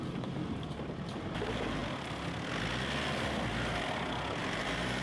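Engine of a Ford ute working under load as it crawls up a steep, rocky 4WD track. It gets suddenly louder about one and a half seconds in, and louder again around three seconds in.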